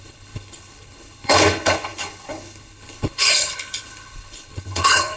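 Metal kitchenware clanking around an opened pressure cooker: a sharp knock about a second in, then two ringing metal clanks, the loudest near the end, over a low steady hum.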